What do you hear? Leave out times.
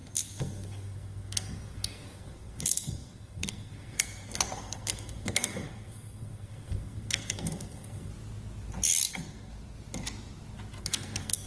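Hand ratchet clicking in irregular runs of quick clicks as fasteners on a small motorcycle engine's cylinder head are turned.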